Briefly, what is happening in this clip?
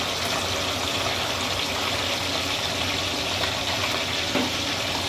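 Pieces of pork collar deep-frying in a large pot of hot oil, the oil sizzling and bubbling steadily.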